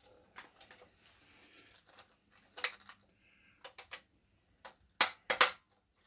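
Scattered clicks and light knocks from handling a Cyma CM.028 AK-47 airsoft rifle as a removed part is worked back on, with the sharpest few clicks about five seconds in.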